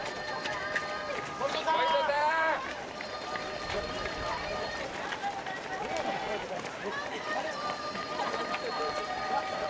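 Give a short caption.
Running footfalls of a large crowd of marathon runners on the road, a steady patter.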